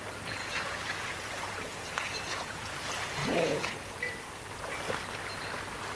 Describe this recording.
water lapping, mast rigging and seals on the island just across from the bay